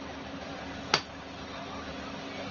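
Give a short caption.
Steady low hum and hiss of a kitchen background.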